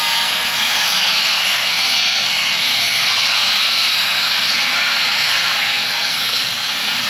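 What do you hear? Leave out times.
Air ambulance helicopter running on the ground during start-up.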